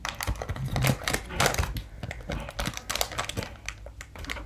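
Foil trading-card pack crinkling and crackling in irregular little clicks as it is handled and opened.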